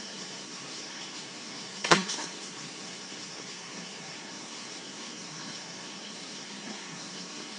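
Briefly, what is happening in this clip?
Steady rushing background hiss with sharp wooden knocks.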